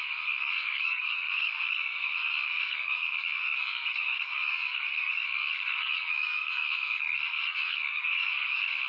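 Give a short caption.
Dense, unbroken chorus of frogs calling at night, a steady mass of rapid, fine pulsing with no single call standing out.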